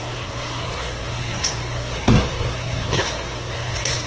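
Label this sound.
glassware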